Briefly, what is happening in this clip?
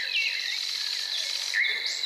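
Several songbirds singing together in a dense morning chorus of quick, varied phrases.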